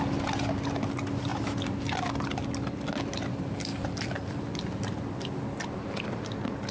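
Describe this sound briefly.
A dog's claws clicking and tapping irregularly on wooden decking as it walks, over a faint steady low hum.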